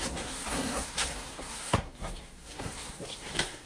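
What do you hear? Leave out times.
A cardboard mattress box is pushed and slid up carpeted stairs: cardboard scraping and rubbing, with irregular thumps.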